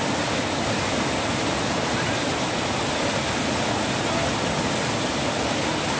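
Muddy river in spate rushing over boulders through rapids: a steady, loud rush of whitewater.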